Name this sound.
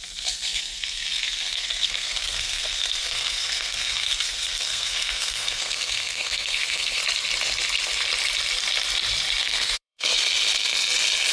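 frying fish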